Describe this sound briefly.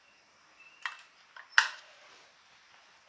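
AA batteries being pressed into the slots of a Panasonic BQ-CC61 plastic battery charger: a series of sharp clicks and knocks as the metal cells snap against the spring contacts and plastic.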